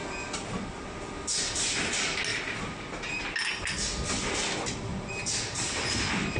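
Vertical plastic injection moulding machine for USB cable plugs at work, with short bursts of hiss from the press and sharp metal clicks and clinks as the cable ends are set into the steel mould.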